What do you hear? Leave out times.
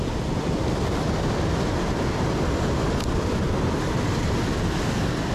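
Heavy ocean surf breaking and washing over rocks, with wind buffeting the microphone.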